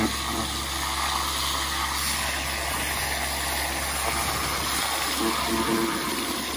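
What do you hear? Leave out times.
Truck-mounted vacuum excavator running steadily: the engine and vacuum drone with a low hum and a rushing noise as the hole is blasted with a pressure-washer wand and sucked out.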